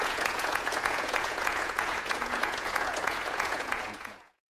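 Audience applauding, a dense patter of many hands clapping, fading out near the end and cutting to silence.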